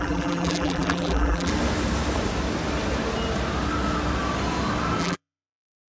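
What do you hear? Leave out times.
Escalator running.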